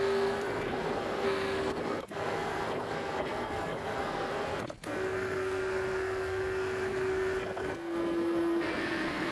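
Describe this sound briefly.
Weiler Matador SV metal lathe running and rough-turning a metal bar, a dense steady machining noise broken by several abrupt jumps as the footage is fast-forwarded.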